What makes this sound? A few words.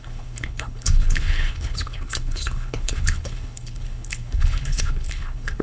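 chewing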